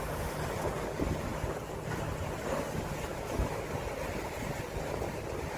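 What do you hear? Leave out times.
Wind buffeting the microphone over choppy harbor water splashing.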